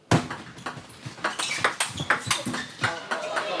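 Table tennis rally: the celluloid ball clicking off rubber-faced bats and bouncing on the table, with crowd voices in the hall behind. It starts suddenly after a brief silence.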